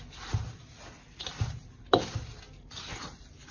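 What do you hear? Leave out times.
Washing powder being mixed by hand in a steel bowl: a plastic scoop scraping and crunching through damp, lumpy soda ash worked with acid slurry, in irregular strokes with a few sharper, louder scrapes.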